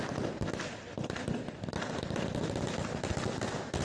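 Firecrackers going off in a rapid, irregular run of sharp cracks, with a few louder bangs among them.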